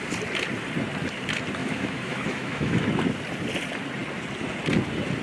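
Wind buffeting the microphone over choppy sea, with water splashing and slapping in short bursts and one sharp thump about four and a half seconds in.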